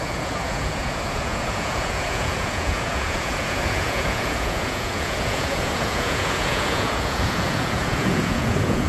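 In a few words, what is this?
surf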